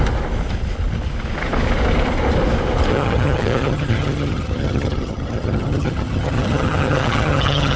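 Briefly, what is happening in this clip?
Mountain bike descending a dirt trail: continuous tyre rolling noise and the bike's rattling and clatter, under a heavy low rumble of wind on the microphone.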